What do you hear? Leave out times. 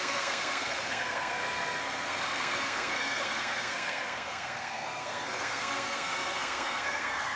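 Hand-held hair dryer blowing steadily: a rush of air with a thin whine that wavers slightly in pitch.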